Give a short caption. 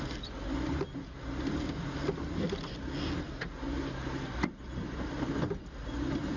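Heavy vehicle engine running steadily as a multi-axle lowboy trailer carrying a crawler bulldozer rolls over packed snow, with many short knocks and rattles throughout.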